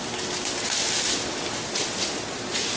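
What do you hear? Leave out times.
Scattered dry rustles and crackles in brushy undergrowth.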